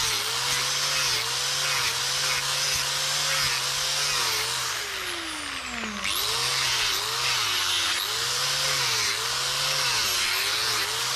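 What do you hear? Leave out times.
Hand-held electric power tool working a workpiece: its motor runs with a wavering pitch that dips as it takes load, over a strong hiss.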